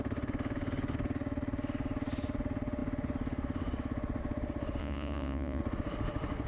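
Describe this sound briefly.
Kawasaki KLR650's single-cylinder engine, fitted with a Lexx MX aftermarket exhaust, running steadily under way on a dirt surface.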